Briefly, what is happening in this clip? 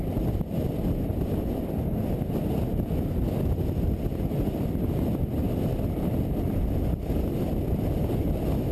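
Steady rush of wind buffeting the camera microphone on a moving motorcycle, with the motorcycle's engine and road noise blended into a low, even rumble.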